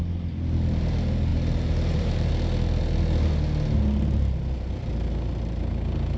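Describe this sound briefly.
Small boat's engine running under way, a steady low drone whose pitch shifts now and then.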